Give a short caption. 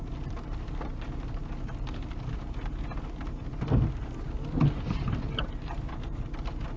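Car engine and road noise heard inside the cabin while the car creeps along at walking pace, a steady low hum.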